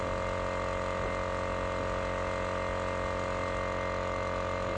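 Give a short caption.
Small air compressor running steadily, pumping compressed air down the well pipe to the rinsing sludge pump that washes the pipe down.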